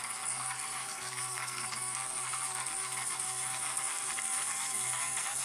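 Small tabletop fountain running: a thin stream of water pouring from a little bucket spout and splashing into the basin, over the steady low hum of its small submersible pump.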